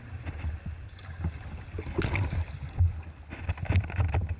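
Choppy water slapping and splashing against a sea kayak's hull as it rides through waves, over a steady low wind rumble on the microphone. One loud thump about three seconds in.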